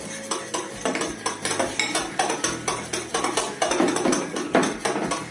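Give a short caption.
A spoon stirring thick slime in a glass bowl, clinking and scraping against the glass in quick, irregular strokes.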